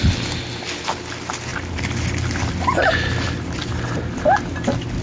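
Four-week-old goldendoodle puppies eating soft mush from a shared dish: faint lapping and smacking, with two short high squeaks, one about halfway through and another a second and a half later.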